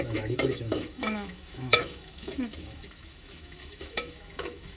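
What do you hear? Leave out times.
Steel tumbler and steel plate clinking as water is poured onto spice powders on the plate, with a string of short sharp clicks, over a light sizzle of frying from the clay pot on the wood stove.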